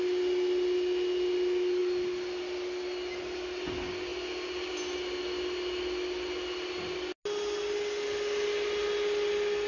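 Electric mixer whipping heavy cream, a steady motor whine. It cuts out for a moment about seven seconds in and comes back slightly higher in pitch.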